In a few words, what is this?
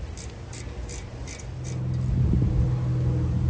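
wrench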